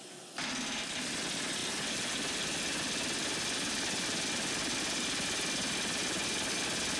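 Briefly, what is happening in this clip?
Pneumatic rivet gun rapidly hammering a red-hot steel rivet to set it, joining a spoke to the hub of a steel tractor wheel.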